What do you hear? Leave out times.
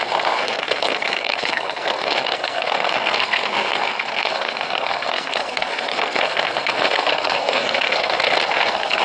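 Battery-powered Plarail toy train running on plastic track, heard from a camera riding on it: a steady rattling run of motor and gears with many sharp clicks from the wheels on the track.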